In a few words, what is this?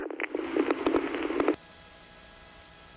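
police radio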